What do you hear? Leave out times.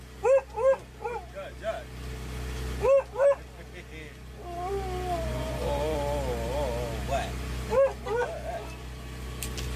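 A large dog barking in short, high bursts, mostly in quick runs of two or three.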